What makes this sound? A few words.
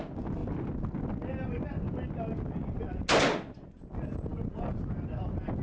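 rifle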